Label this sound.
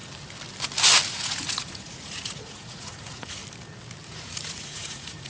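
leaves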